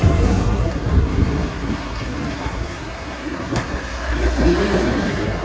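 Hong Kong double-decker electric tram running along its street rails, heard from on board as a steady rumble. One sharp click comes about three and a half seconds in.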